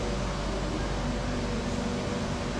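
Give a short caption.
Singapore MRT train running between underground stations, heard inside the carriage: a steady rumble of wheels and motors.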